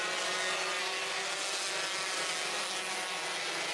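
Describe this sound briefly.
Engines of a field of 125cc micro sprint cars running laps on a dirt track. Several engines sound at once, rising and falling in pitch as the cars pass.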